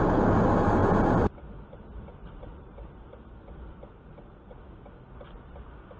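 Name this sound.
car interior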